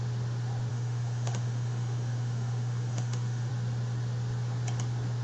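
Three faint computer mouse clicks, about a second and a half apart, over a steady low electrical hum.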